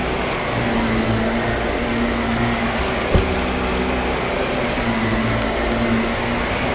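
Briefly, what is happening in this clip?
Shark upright vacuum cleaner running on a carpet mat.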